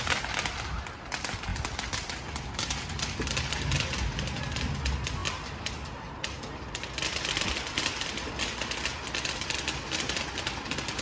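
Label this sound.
rain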